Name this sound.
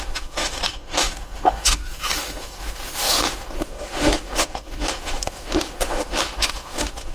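ice crunching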